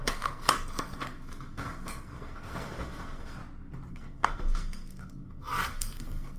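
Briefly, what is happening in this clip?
Hockey card pack wrappers being torn open and crinkled by hand, in irregular crackly bursts with small clicks and handling noises between them.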